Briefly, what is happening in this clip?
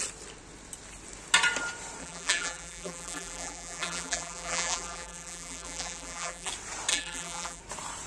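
A hand mixing and rubbing lumpy acorn flour in an aluminium basin: soft scraping rustles, with a few short metallic clinks.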